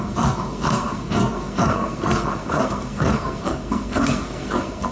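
Dressmaking shears cutting through the edge of a quilted panel of fabric and batting, a faint snip about twice a second in a steady rhythm.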